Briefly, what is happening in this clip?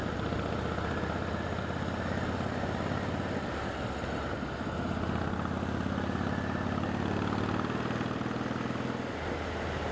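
Harley-Davidson V-twin motorcycle engine running steadily under way, heard from the rider's seat; the engine note drops and picks up again a couple of times as the throttle changes through the bends.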